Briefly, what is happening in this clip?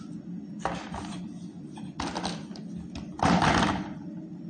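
Three short scraping handling noises over a steady low hum.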